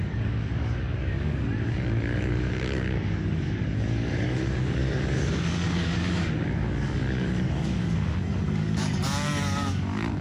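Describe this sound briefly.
Dirt bike engines running and revving up and down through the gears, loud and continuous.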